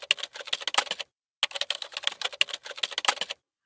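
Rapid typing on a computer keyboard: two quick runs of keystrokes with a short pause between them, stopping shortly before the end.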